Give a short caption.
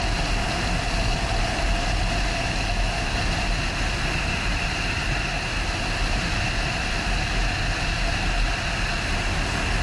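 Motorcycle running at a steady cruise, its engine note unchanging under a heavy rush of wind noise on the microphone.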